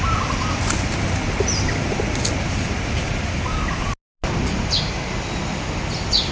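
Outdoor ambience: a steady low background rumble with a few short, high bird chirps scattered through it. The sound drops out completely twice for a moment, just after the start and near the middle.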